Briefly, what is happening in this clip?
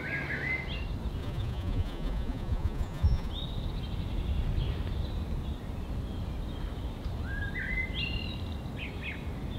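Small songbirds chirping and singing in short clusters of quick notes, over a faint steady outdoor hiss.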